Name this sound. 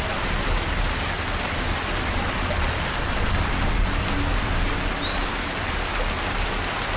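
rain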